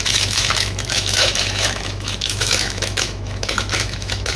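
Foil wrapper of a Magic: The Gathering set booster pack crinkling and tearing as it is pulled open by hand, a quick run of crackles that thins out near the end.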